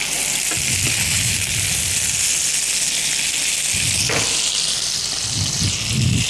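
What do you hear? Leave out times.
Meat frying in butter in a frying pan: saddle fillets and cling-film-wrapped rolls giving a faint, steady sizzle, with scattered low thuds and a few light clicks as the pieces are handled.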